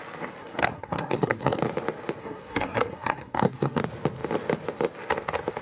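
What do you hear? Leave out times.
Fireworks display.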